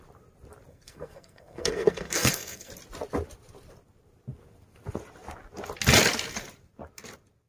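Armful of dry, brittle branches rustling and crackling as they are carried, with two loud scraping bursts of twigs brushing close by, about two seconds in and again about six seconds in.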